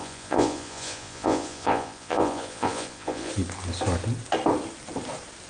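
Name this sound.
stirring spoon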